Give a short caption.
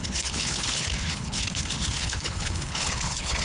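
Aluminium foil crinkling and crumpling as it is wrapped by hand around a baked potato.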